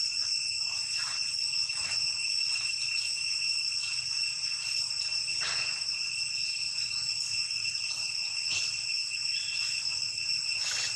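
Steady insect chorus, a continuous high-pitched buzzing drone, with a few faint ticks scattered through it.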